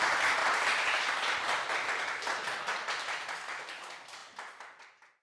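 Audience applauding, dense clapping that slowly dies down and then cuts off abruptly near the end.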